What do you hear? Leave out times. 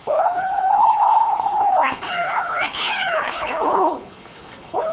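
A six-week-old kitten yowling and caterwauling again and again during a play-fight with an older kitten. The cries come in quick runs with short pauses, some drawn out with a wavering pitch.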